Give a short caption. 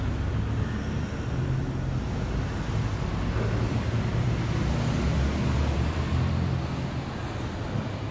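Steady street traffic noise: a continuous low rumble of passing motor vehicles.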